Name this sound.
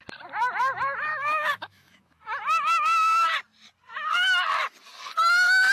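dog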